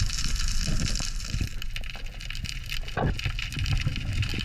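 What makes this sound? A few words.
water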